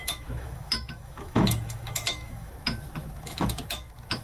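Nut being turned by hand on a threaded rod, drawing a star nut down inside a bicycle fork's steerer tube: irregular metallic clicks and ticks, with one louder knock about one and a half seconds in. The star nut's wings are dragging against the bare metal inside the steerer, with a lot of friction.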